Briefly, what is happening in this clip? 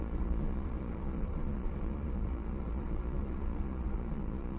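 Steady low rumble of a car's engine and tyres heard from inside the cabin, driving slowly on a snow-covered road.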